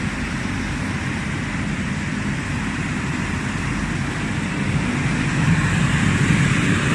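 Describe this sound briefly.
Automatic plastic-crate washing and drying machine running: a steady machine noise with spraying water.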